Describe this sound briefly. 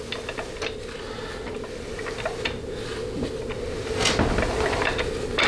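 Ford C6 automatic transmission's output shaft being turned by hand on the bench as a final check after band adjustment.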